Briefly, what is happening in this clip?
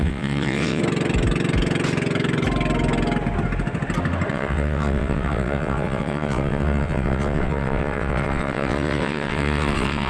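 Small engine of a motorized outrigger boat running steadily with the boat underway.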